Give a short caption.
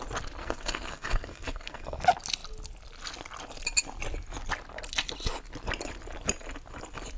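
Close-miked chewing and biting of a stuffed steamed bun, with a steady run of wet mouth clicks and smacks.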